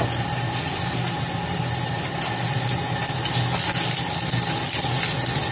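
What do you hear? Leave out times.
Food pieces sizzling in hot oil in a nonstick frying pan.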